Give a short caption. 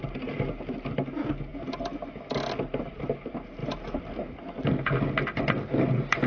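Iceboat sailing over lake ice: a continuous rough rumble of the runners on the ice, with the boat's frame and fittings rattling in many sharp clicks.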